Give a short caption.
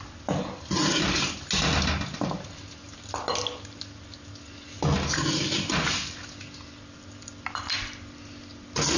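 Steel ladle scraping and clinking in a stainless-steel pot as mutton curry is scooped out and served into a plate: four separate scrapes with a few sharp clinks between them.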